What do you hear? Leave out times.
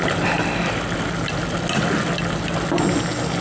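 Chicken and vegetables sizzling in a pot while a plastic spoon stirs them, the spoon knocking sharply against the pot about a dozen times.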